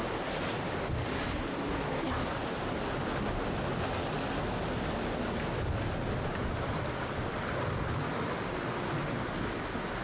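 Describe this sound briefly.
Wind buffeting the microphone over the wash of sea waves on a rocky shore.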